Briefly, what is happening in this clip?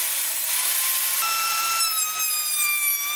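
Benchtop table saw ripping pallet wood into thin strips. Its motor whine dips and recovers as each board is fed, across several cut-together takes.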